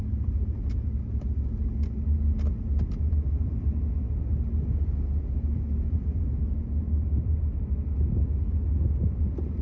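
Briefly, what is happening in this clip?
1963 Ford Thunderbird's V8 running steadily while the car cruises, with a continuous low rumble of engine and road noise.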